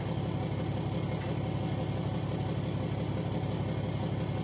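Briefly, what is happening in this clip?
Ram pickup's Cummins turbo-diesel engine idling steadily.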